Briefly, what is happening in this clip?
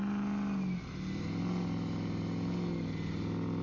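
Ford Super Duty diesel pickup's engine revving hard and held at high revs while the rear wheels spin in the sand.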